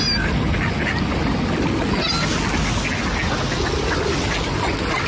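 A flock of waterbirds calling, mallard ducks quacking, with a few short high calls three times, over steady background noise.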